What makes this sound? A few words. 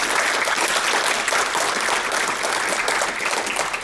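audience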